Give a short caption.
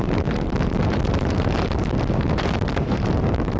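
Steady wind rush on the microphone of a camera on a moving scooter at road speed, with no clear engine note above it.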